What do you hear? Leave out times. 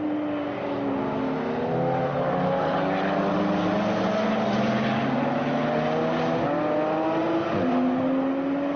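Several Porsche sports car engines running hard on a racetrack, overlapping as cars follow one another, each note climbing steadily in pitch under acceleration and dropping sharply at upshifts.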